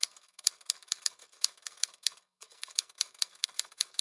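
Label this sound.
typewriter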